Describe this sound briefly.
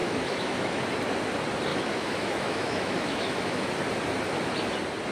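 Creek water rushing steadily over a shallow, rocky riffle.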